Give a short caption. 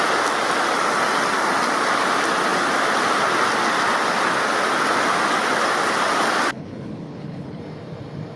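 Heavy rain pouring down on a station platform.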